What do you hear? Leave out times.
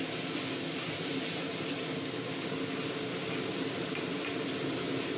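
Shredded cabbage and bacon sizzling steadily as they are stir-fried in a nonstick frying pan and turned with wooden chopsticks.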